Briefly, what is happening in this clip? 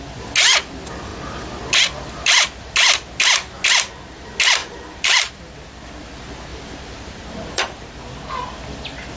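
Repair-work knocks.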